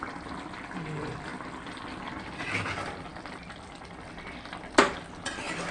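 Small-fish curry simmering in a steel kadai, a steady sizzle, while a spoon stirs it. About four and a half seconds in, the spoon clanks once sharply against the pan.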